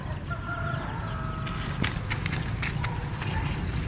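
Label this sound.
footsteps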